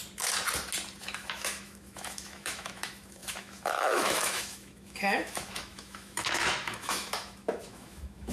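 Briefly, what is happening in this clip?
Plastic fish packaging being slit open and handled.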